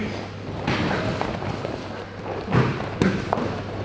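Sparring strikes landing: gloved punches and kicks hitting gloves, guards and bodies in a series of dull thumps, one about a second in and three close together near the end, over background voices.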